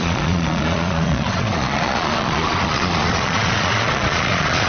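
Boeing 737 jet airliner's engines roaring steadily as it rolls down the runway just after touchdown, growing a little brighter in the second half.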